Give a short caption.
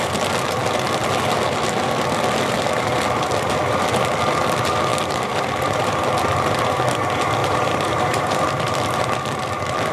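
Kettle corn cooking in a large open kettle: dense crackling of popping corn and a wooden paddle stirring, over the steady noise of the kettle's propane burner.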